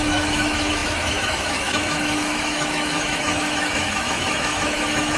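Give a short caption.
CNC wood lathe running steadily as it turns wooden cue sticks: a constant motor hum with a few higher whining tones over the hiss of cutting.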